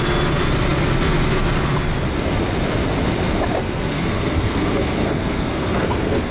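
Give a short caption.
Steady rushing airflow noise in a K13 glider's cockpit.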